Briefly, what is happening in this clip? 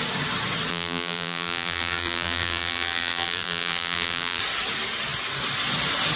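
N-gauge model trains running on the layout track, giving a steady hissing whir of wheels and small motors.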